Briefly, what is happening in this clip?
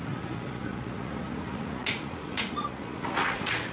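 ATM screen-side buttons being pressed: several sharp clicks and a couple of short beeps over a steady low hum.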